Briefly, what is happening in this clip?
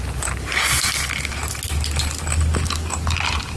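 Sequins, glitter and small plastic trinkets being shaken out of silicone coin purses onto slime in glass trays: scattered light clicks and rustling.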